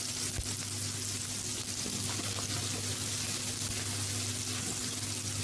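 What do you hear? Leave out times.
Chopped onions sizzling steadily in hot oil in a kadhai, with small crackles and a spoon stirring them now and then. This is the early frying stage, with the onions being taken to a light golden colour. A steady low hum runs underneath.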